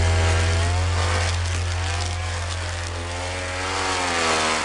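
Oleo-Mac petrol brushcutter running and cutting tough grass with a 3 mm helical nylon line, the engine pitch rising and falling every second or two as it works.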